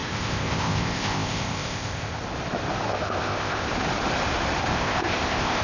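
Ocean surf: waves breaking and washing in, a steady rushing noise with a low rumble beneath. A fizzing hiss of foam fills in from about halfway through.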